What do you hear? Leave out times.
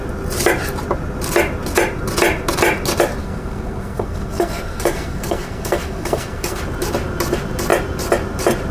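Chef's knife chopping shallots on a wooden cutting board.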